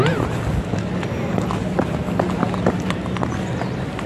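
A wavering, warbling tone fades out in the first half-second. It is followed by faint, irregular clicks and crackles over a low steady hum.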